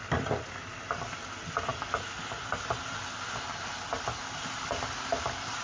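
Minced meat sizzling in hot oil in a frying pan, the sizzle building as a wooden spatula spreads and breaks it up. The spatula knocks and scrapes against the pan at irregular moments, with the loudest knock about a third of a second in.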